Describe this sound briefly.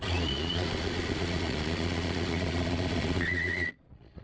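Makita cordless drill boring a hole through a panel, run in three long bursts with short stops and a couple of brief trigger blips between.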